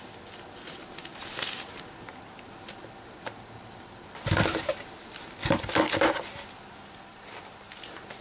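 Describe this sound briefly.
Rustling and scraping against a cardboard box and its loose strips of packing tape.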